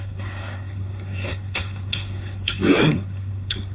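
Someone tasting curry from a spoon: a few sharp lip smacks and clicks, with a short hummed "mm" about three seconds in.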